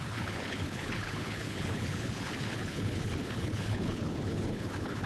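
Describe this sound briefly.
Steady rush of wind buffeting the microphone, mixed with skis scraping and hissing over snow while skiing downhill.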